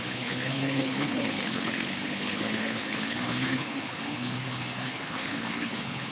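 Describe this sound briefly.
Distant ATV engine revving up and down over steady heavy rain.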